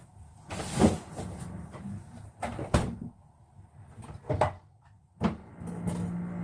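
Kitchen items being handled on a countertop, giving four separate clunks and knocks. A steady low hum starts near the end.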